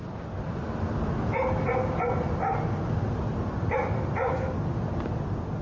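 A dog barking: four quick barks, then two more about a second and a half later, over a low steady background rumble that fades in at the start.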